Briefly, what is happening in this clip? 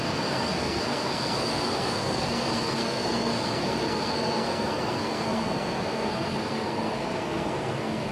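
Freight train of empty JRA box wagons rolling past, a steady rumble and rattle of wheels on the rails.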